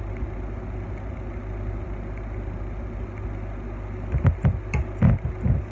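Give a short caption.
Steady low hum of kitchen equipment, with scattered knocks and taps from a cake.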